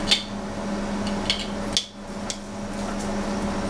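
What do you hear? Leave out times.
A basting brush dabbing and scraping barbecue sauce onto ribs on a metal baking tray, with occasional sharp clicks and knocks, over a steady hum.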